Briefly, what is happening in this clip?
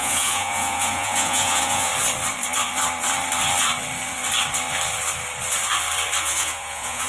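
Backpack brush cutter running, its engine note wavering up and down as the blade cuts through light grass and undergrowth. Frequent short crackling swishes as the blade strikes vegetation.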